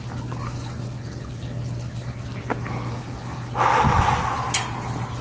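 A smoker's breathy exhale after a drag on a cigarette, about four seconds in and lasting about a second, with a small thump and a click during it. Before it there is only a faint steady hum and a small click.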